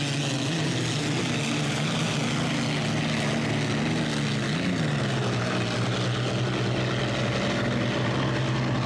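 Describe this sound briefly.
Vintage hydroplane racing boats' Allison V-12 WWII aircraft engines running hard at racing speed: a loud, steady, deep engine drone whose pitch dips and recovers a few times.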